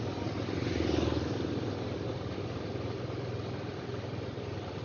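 Engine running steadily, swelling louder for a moment about a second in, as if a vehicle passes close by.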